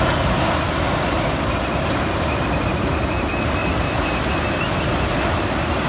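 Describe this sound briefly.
Pacific surf washing through rocky channels and tide pools, a steady rush of water, with a low rumble of wind on the microphone.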